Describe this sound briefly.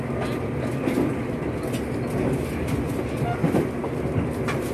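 Passenger train heard from inside the carriage while running at speed: a steady low rumble of wheels on rails, with scattered knocks from rail joints.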